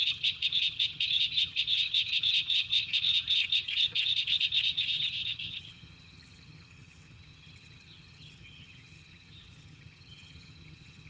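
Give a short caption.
A frog calling.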